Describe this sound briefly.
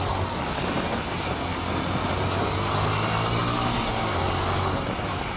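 Honda CBR125's single-cylinder four-stroke engine running as the motorcycle rides along, with wind rush on the microphone.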